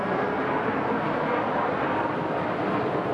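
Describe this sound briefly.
Twin-engine jet airliner climbing out after takeoff, its engines making a loud, steady roar.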